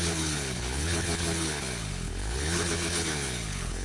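KTM Duke 390's single-cylinder engine revved through an Akrapovič exhaust, the pitch rising and falling about three times. There is no crackle or popping as the revs drop.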